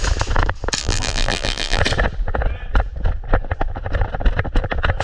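Airsoft gunfire: a dense, rapid volley of sharp cracks about a second in, then a steady run of single sharp cracks about five a second.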